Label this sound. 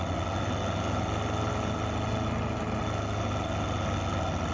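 tractor engine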